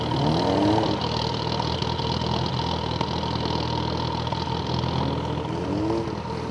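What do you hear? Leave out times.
Rally car engine idling steadily.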